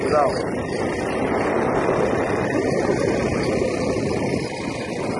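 Steady riding noise from a small motorcycle on the road: its engine running, mixed with wind rushing over the microphone.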